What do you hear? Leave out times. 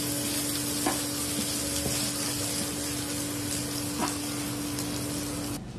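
Prawns sizzling steadily in shallow oil in a nonstick pan, with a spatula scraping and tapping the pan now and then as they are turned.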